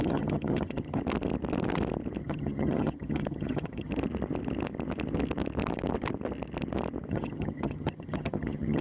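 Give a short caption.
Wind rumbling on the microphone, with rattles and knocks scattered throughout.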